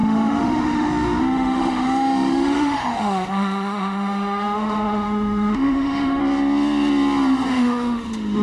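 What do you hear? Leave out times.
Rally car engines revving hard through gravel-stage corners, the pitch climbing and dropping again and again with throttle and gear changes. Several different cars follow one another, with abrupt jumps in loudness where one pass cuts to the next.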